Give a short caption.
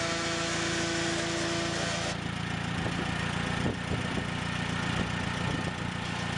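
1972 Massey Ferguson 165 tractor's Perkins AG4.212 four-cylinder gas engine running steadily at idle. Its sound changes abruptly several times.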